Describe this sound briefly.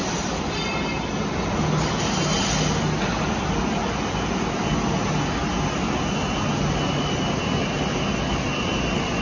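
Glass tempering furnace line running: a steady, loud rushing noise from its large centrifugal quench blower, with a low hum underneath.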